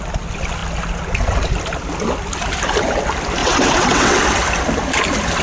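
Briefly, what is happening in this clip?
Seawater trickling and lapping among rocks, with scattered short clicks and rustles of handling.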